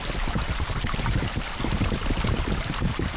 los angeles, 2007, rain in the mountains, invisisci